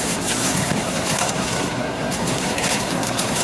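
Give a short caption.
Steady low background noise with a few faint clicks and knocks of kitchen handling at the counter.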